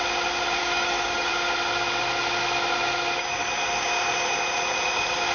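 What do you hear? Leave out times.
Cordless drill running steadily, boring a pilot hole into a metal bracket.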